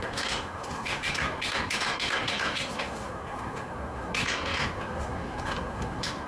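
Hand tools clicking and clinking against metal on an engine subframe: a quick run of sharp clicks for about two seconds, then a short cluster a little later and a single click near the end.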